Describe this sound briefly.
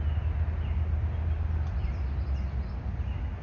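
Outdoor ambience.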